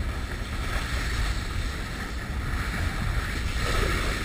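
A snowboard sliding over soft, chopped-up snow, a steady scraping hiss, with a low rumble of wind on the microphone.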